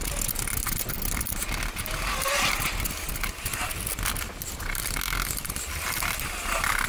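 Brushes scrubbing rusty steel drill parts in a metal tray, a scratchy swishing with many small clicks and taps of metal.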